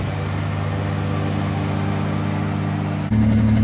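Kubota BX23S subcompact tractor's diesel engine running steadily while mowing with the belly mower, heard from a distance. Near the end it jumps suddenly to a louder, closer engine sound.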